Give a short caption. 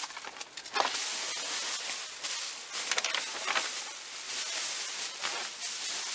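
Plastic packaging and trash rustling and crinkling as someone rummages through discarded store goods, with a few louder crackles.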